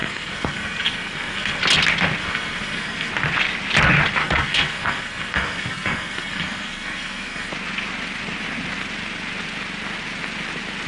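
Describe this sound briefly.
Steady hiss and low hum of an early-1930s optical film soundtrack.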